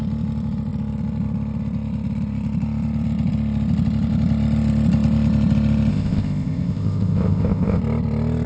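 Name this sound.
ATV engine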